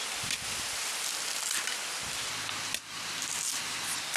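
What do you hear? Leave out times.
A curved blade chopping into the fibrous husk of a whole coconut to strip it: about eight sharp, separate chops at an irregular pace.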